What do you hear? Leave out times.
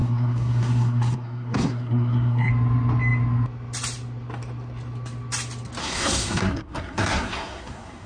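Kitchen sounds while preparing noodles: water running and dripping at a sink as the noodles are rinsed and drained in a plastic colander.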